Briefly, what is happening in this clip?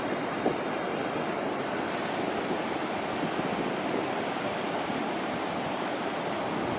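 Ocean surf breaking along a beach, a steady rushing noise.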